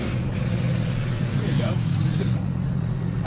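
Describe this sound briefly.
A vehicle engine idling.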